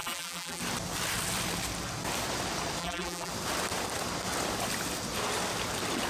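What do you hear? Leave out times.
Napa cabbage being salted for kimchi: the leaves rustle and crunch as gloved hands pull them apart and press them down.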